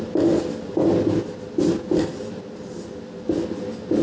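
Marker pen writing on a whiteboard: about six short separate strokes with brief pauses between them.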